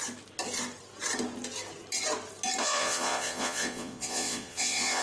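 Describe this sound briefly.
A spoon stirring and scraping thick curry masala against the inside of an aluminium pressure cooker, in irregular strokes.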